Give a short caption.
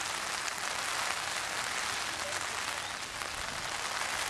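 Rain falling steadily on a pond's water surface, an even, unbroken hiss.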